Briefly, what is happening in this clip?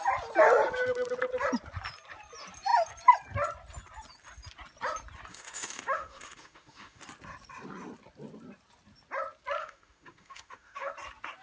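Dogs barking and whining at intervals.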